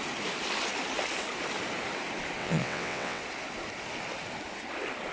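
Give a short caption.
Small sea waves washing in over a shallow shore at low tide.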